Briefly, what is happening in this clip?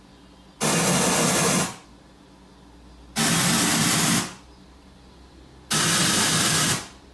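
Pioneer VSX-832 AV receiver's Full Auto MCACC calibration test signal played through the Polk speakers.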